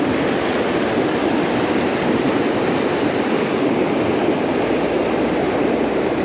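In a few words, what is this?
river rapids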